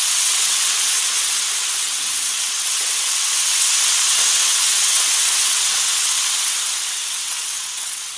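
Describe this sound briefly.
Long rain stick tipped end over end, its filling trickling down the tube in a dense rain-like rush that swells and fades with each turn. There are three pours.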